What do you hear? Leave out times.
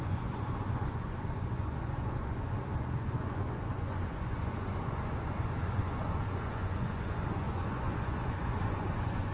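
Steady engine and road noise heard inside a car's cabin while it drives, a low drone with tyre hiss.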